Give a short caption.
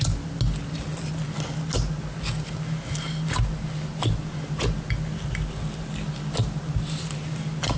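Clear slime being squished and kneaded by hand as crushed black makeup powder is worked into it: irregular sharp wet clicks and pops, over a steady low hum.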